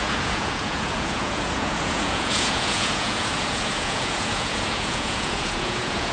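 Steady hiss of rain falling on a city street, with a brief louder swish about two and a half seconds in.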